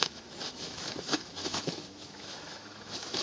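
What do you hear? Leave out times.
Tom turkey mating a hen, his wing feathers flapping and rustling as he treads on her back.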